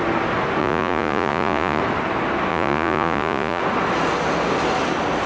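Jet engines of a four-engine Airbus A380 (Rolls-Royce Trent 900s) at takeoff thrust, a loud, steady rush of noise as the airliner lifts off, its high hiss growing a little about three and a half seconds in.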